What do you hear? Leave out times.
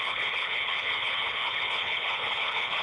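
Model freight train running past: the small metal wheels of the locomotive and cars rattle and clatter steadily on the model track, with a whir from the running gear.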